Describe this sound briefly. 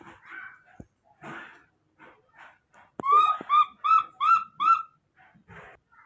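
Baby macaque calling.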